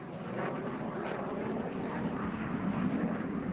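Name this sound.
jet aircraft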